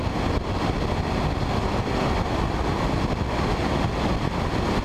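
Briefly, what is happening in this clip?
Sport-bike engines running at road speed under a heavy rush of wind over the camera.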